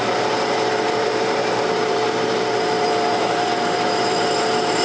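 Surface grinder running while a diamond dresser is traversed across the face of the grinding wheel: a steady motor and spindle hum under a grinding hiss, with a high-pitched hiss joining about three seconds in. The diamond is still skipping a little on the wheel, a sign that the wheel is not yet running true.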